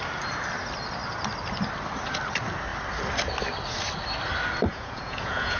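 Goats nibbling and chewing food from a person's hands: small scattered clicks and crunches over a steady outdoor background, with one sharp knock about four and a half seconds in.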